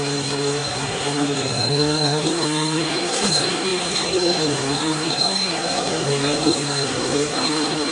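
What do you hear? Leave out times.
Bissell bagless upright vacuum cleaner running steadily as it is pushed back and forth over a thick rug.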